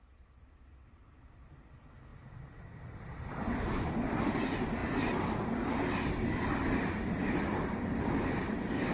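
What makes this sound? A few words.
train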